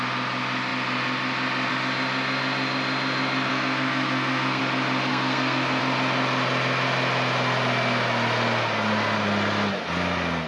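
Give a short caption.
Mercedes-Benz Unimog camper truck's diesel engine running steadily as it drives up across sand, growing louder as it approaches.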